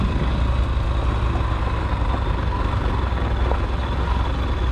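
Yamaha motorcycle engine running steadily at low speed as the bike rolls along.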